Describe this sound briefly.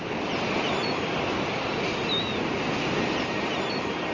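Sea waves churning and splashing against a concrete pier.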